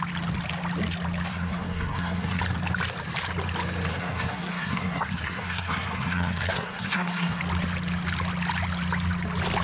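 Water rushing and splashing along the hull and outrigger stabilizer float of a moving canoe, over a steady low motor hum.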